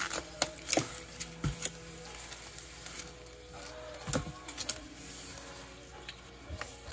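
Irregular light clicks and scrapes on cardboard as a kingsnake, coiled around a rat, shifts its coils against the floor and walls of a cardboard box. Some are sharper taps near the start and around the middle and end, over a faint steady hum.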